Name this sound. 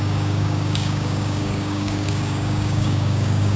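lawn mower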